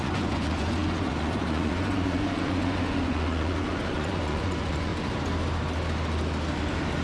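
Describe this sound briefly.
Combine harvester running steadily in the field, a loud constant engine drone.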